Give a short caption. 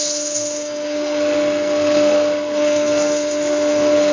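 Sandpaper pressed by hand against a wooden bowl spinning on a lathe.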